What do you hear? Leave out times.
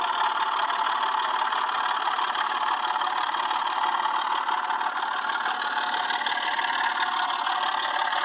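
Model railway train running along the track, a steady whirring rumble of the wheels on the rails with a motor whine that wavers in pitch, heard from a camera riding on the train.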